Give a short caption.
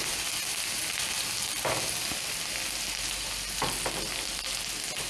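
Chopped shallots and butter sizzling gently in olive oil in a stainless steel skillet, a steady faint frying hiss, with a few soft scrapes as a silicone spatula stirs them through the pan.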